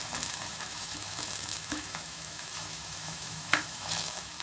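Bun parottas sizzling steadily in oil on an iron dosa tawa. A steel spatula clicks against the pan a few times as they are turned, most sharply about three-quarters of the way through.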